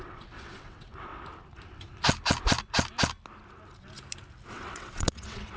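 Airsoft gun firing about five sharp shots in quick succession around two and a half seconds in, then one more near the end. Between them, fir branches scrape against the gun and camera, over regular heavy breathing behind a mask.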